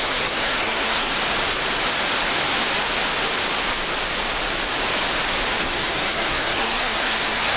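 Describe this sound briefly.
Multi-tiered waterfall cascading over limestone ledges into pools: a steady, unbroken rush of falling water.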